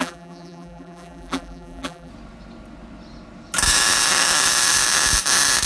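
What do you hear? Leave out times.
MIG wire-feed welder arc welding metal spacers.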